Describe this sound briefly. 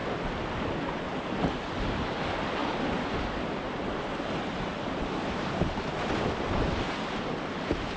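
Whitewater river rapids rushing steadily, a constant wash of water noise.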